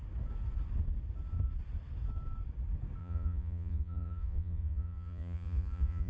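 Dump truck reversing: its backup alarm gives a short, steady beep about once a second over the loud, low rumble of its diesel engine.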